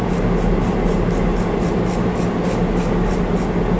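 Flat paintbrush scrubbing wax patina over a panel of small raised stones: a quick, dry, scratchy brushing, about three to four strokes a second.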